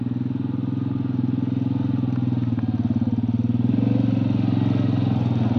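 Yamaha Grizzly ATV engine running at low trail speed, steady, with the throttle and loudness coming up a little about four seconds in.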